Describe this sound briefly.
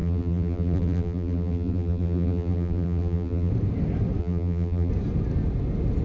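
Steady low rumble in the passenger cabin of an Embraer 190 airliner moving on the runway, its GE CF34 turbofan engines and rolling wheels running without letup.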